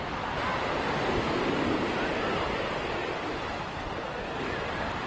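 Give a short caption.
Small waves washing up on a sandy beach, with wind buffeting the microphone.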